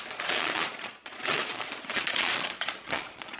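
Plastic wrapping crinkling and rustling in irregular bursts as a package is unwrapped by hand.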